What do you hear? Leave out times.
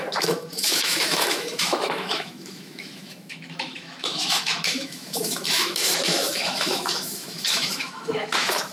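Sheets of paper rustling and crinkling as they are handled and turned over on a table close to the microphone, in irregular spells with short pauses.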